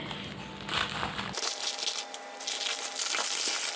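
Plastic courier mailer being pulled open and handled, its plastic crinkling and crackling in irregular bursts.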